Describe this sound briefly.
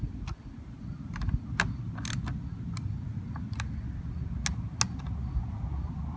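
Scattered small clicks and taps of a screwdriver working the screws in the plastic back of a 1999 Ford F-350 instrument cluster, over a steady low rumble.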